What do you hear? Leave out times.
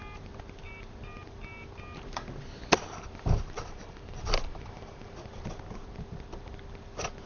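Telephone keypad tones as a number is dialed.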